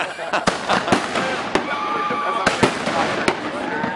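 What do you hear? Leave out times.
Aerial fireworks bursting overhead: many sharp bangs in quick, irregular succession.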